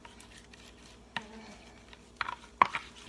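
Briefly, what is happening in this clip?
Plastic spoon stirring a glue and shaving-cream slime mixture on a plate, clicking and scraping against the plate in irregular taps.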